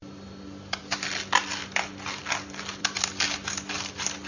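A knife cutting through a whole head of green cabbage, the tight leaves crunching in a quick run of short strokes that starts about a second in, over a steady low hum.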